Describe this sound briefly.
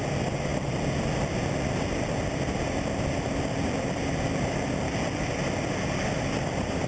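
Mazda Miata's four-cylinder engine at highway cruise, heard under a loud, steady rush of road and wind noise; the engine hum holds steady, shifting slightly in pitch a couple of times.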